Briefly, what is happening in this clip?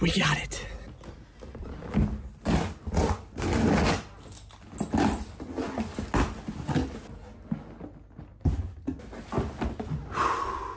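Car engine idling, heard from inside the cabin.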